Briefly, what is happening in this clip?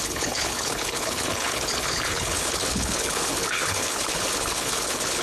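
Thick tomato and berbere sauce simmering and sizzling in a nonstick frying pan, a steady hiss, while a wooden spoon stirs it, with a few light knocks of the spoon against the pan.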